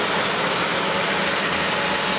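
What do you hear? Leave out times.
A tractor engine running hard under load during a tractor pull.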